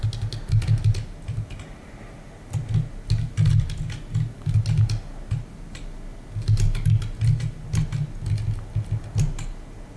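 Typing on a computer keyboard in three short bursts of keystrokes, with brief pauses between them.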